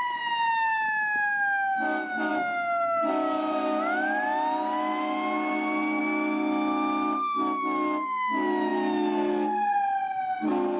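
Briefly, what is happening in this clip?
Fire truck sirens wailing, sweeping slowly up and down in pitch.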